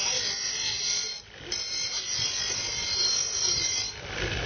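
Steel knife blade pressed against the spinning wheel of a bench buffer, a loud steady hiss. It lifts off briefly about one and a half seconds in, goes back on, and comes off a little after four seconds, leaving the buffer motor running.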